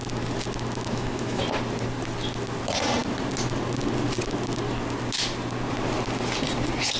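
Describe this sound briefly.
Small mechanical keyboard parts being handled and worked on: scattered light clicks and a few sharper taps at irregular intervals, over a steady low hum.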